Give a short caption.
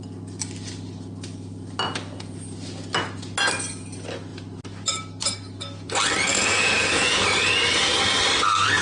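A few sharp knocks and clinks of kitchenware over a steady low hum.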